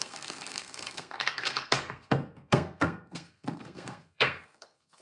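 A deck of tarot cards being shuffled by hand: about a second of continuous rustling, then a dozen or so irregular sharp slaps and clicks of the cards against each other.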